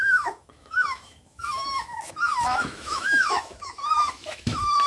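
Three-week-old Groenendael puppies whining and squealing: a string of about seven short, high cries that rise and fall in pitch.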